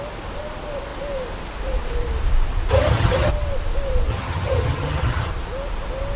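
A dove or pigeon cooing a repeated phrase of soft, low notes: a short note, a long rising-and-falling coo, then shorter falling notes, over and over. A low rumble runs underneath and gets louder about one and a half seconds in.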